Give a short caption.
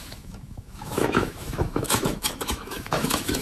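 Cardboard box being handled.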